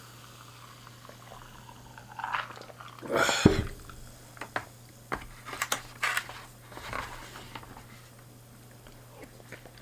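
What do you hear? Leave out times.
Eating sounds close to the microphone.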